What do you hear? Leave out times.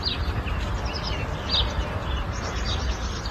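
Birds singing and calling in open countryside: many short chirps and quick falling notes, faint, over a steady low rumble.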